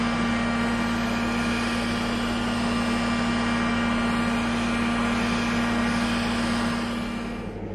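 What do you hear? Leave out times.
Electric heat gun running with a steady whine and blowing hiss as it is passed along the edge of the mirror glass to melt the adhesive.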